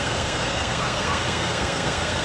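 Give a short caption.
Steady outdoor background noise with an engine running.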